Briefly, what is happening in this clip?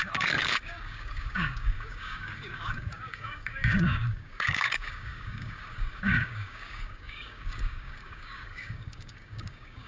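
Water sloshing and splashing as a person wades through shallow, moving water.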